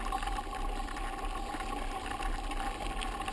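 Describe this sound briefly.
Mountain bikes riding over a dirt-and-gravel forest road: a steady rolling rumble and rattle of tyres and frame, picked up by a camera riding on a bike.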